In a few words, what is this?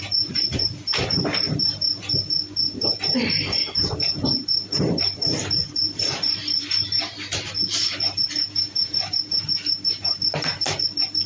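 cricket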